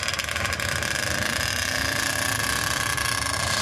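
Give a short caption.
Engines of sand-drag vehicles running.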